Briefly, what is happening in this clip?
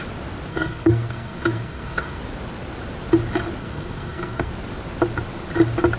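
Small birds pecking at sunflower seeds and hopping on a wooden platform feeder: irregular taps and knocks on the boards, often in quick clusters, each with a short hollow ring in the wood.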